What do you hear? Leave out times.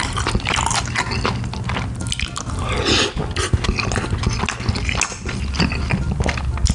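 Close-miked eating of tteokbokki: wet slurps of chewy rice cakes and noodles, and steady open-mouthed chewing with many small smacking clicks, over a steady low hum.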